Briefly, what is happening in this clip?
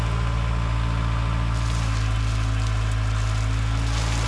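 Case 410 skid steer's diesel engine running steadily while the hydraulic loader arms lift the bucket.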